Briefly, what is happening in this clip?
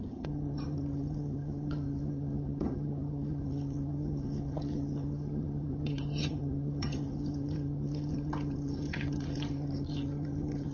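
Wooden spoon knocking and scraping against a ceramic bowl and plate while mashing and spreading sweet potato, with scattered sharp clinks.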